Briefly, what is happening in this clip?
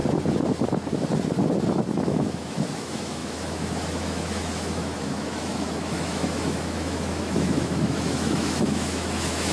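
Wind buffeting the microphone and water rushing along the hull of a patrol boat running at speed, over a steady low drone from the boat's engines.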